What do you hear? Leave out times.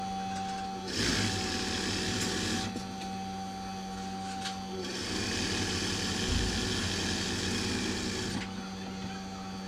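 JUKI industrial sewing machine stitching a seam through jersey knit fabric in three runs.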